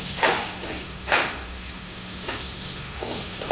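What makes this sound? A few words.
stir-frying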